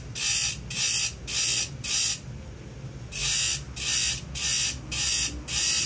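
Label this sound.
grinder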